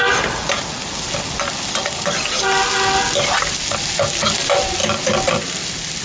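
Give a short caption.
Metal ladle stirring and scraping vegetables in a steel wok, clicking against the pan over a steady sizzle of frying oil.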